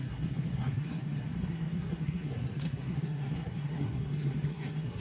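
Outdoor ambience: a steady low rumble that eases a little near the end, with faint voices in the background.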